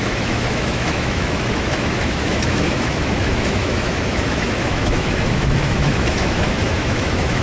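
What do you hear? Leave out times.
Heavy rain falling steadily, with low thunder rumbling now and then.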